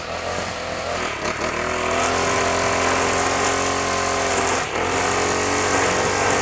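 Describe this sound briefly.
Honda GX35 four-stroke brush cutter engine running under load while cutting grass, its pitch rising and falling as the throttle is worked.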